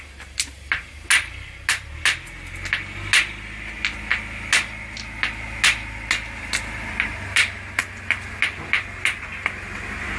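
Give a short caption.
A stonemason's hammer chipping a hand-held stone block into a hexagonal cobblestone.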